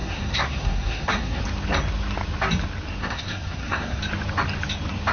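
Ross Yoke low-temperature Stirling engine running very slowly on a mug of hot water, ticking faintly and evenly about three times every two seconds.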